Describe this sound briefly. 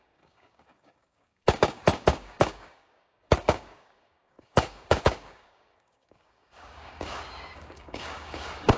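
Competition pistol fired rapidly, mostly in quick pairs and short strings of shots.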